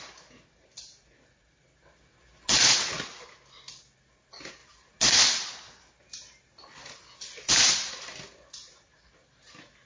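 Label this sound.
BB gun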